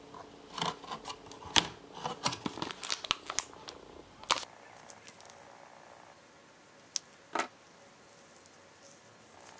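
Soft craft clay being squeezed and pulled apart by hand: a quick run of sticky crackles and clicks for a few seconds, then a pause broken by two faint clicks.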